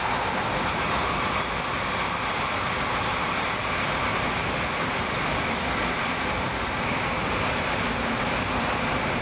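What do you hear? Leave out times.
X10 electric multiple unit running along the line, heard from inside the carriage: a steady rumble of wheels and running gear with an even noise of the train under way.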